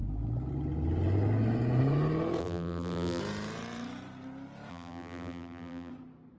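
Chevrolet Camaro's 6.2-litre V8 through a Corsa Extreme NPP variable catback exhaust, accelerating hard away. The engine note climbs, drops back at an upshift about two and a half seconds in, and climbs again. It then falls away and fades as the car goes off into the distance.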